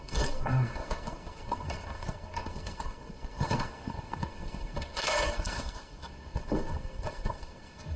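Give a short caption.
A product box being handled and opened: scattered clicks, taps and rustles of cardboard and a plastic tray.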